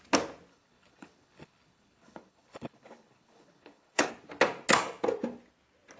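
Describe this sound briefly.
Plastic clicks and knocks as the swing louver of an LG split-system indoor unit is worked off its clips by hand.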